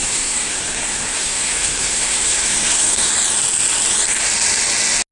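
Onion, apple pieces and cashews frying in oil in a kadai, a steady gentle sizzle, with a brief dropout near the end.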